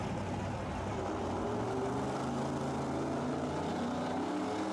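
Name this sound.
drag race car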